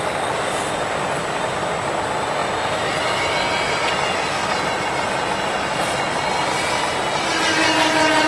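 Motor of a small RC model Avro Vulcan flying past: a pitched whine over a steady hiss that fades as the plane moves off, then grows louder again about seven seconds in as it comes back, its pitch sliding.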